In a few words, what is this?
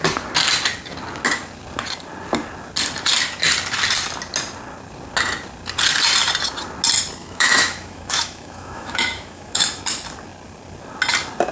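LEGO pieces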